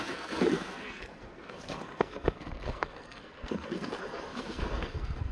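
Shallow river water rushing and a hooked steelhead splashing and swirling at the surface close to the bank, with scattered sharp clicks from handling the rod and reel. A low rumble of wind on the microphone builds near the end.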